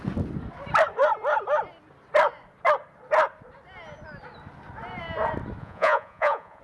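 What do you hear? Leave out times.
Dogs barking during play: high-pitched barks and yips in about five quick runs of two to five barks each, with short pauses between the runs.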